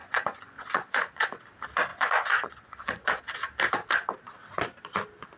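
Tarot cards being shuffled by hand: a quick, irregular run of crisp card clicks and riffles, several a second, stopping shortly before the end.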